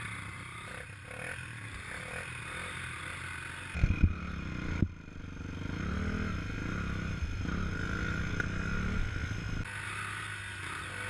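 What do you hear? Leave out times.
ATV engine and wind noise over rough ground.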